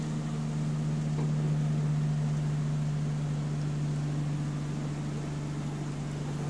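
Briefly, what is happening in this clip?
The engine of an Alexander Dennis Enviro200 single-deck bus, heard from inside at the rear while the bus is driving.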